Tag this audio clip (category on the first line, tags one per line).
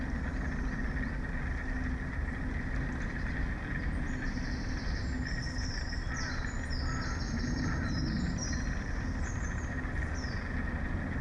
Soundscapes > Nature
artistic-intervention
field-recording
phenological-recording
sound-installation
weather-data